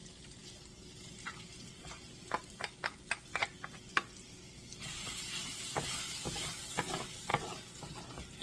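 Garlic and butter sizzling in a Le Creuset enameled cast-iron skillet while a wooden spatula stirs and scrapes, with a string of sharp taps against the pan. The sizzle grows louder about four and a half seconds in.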